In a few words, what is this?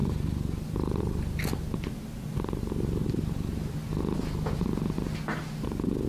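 cat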